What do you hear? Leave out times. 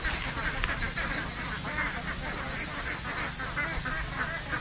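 Waterfowl calling in a rapid, irregular run of short calls, over a steady high hiss.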